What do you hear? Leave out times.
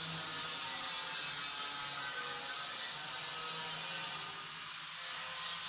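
Handheld angle grinder grinding galvanized iron railing tube, a steady high hiss that throws sparks.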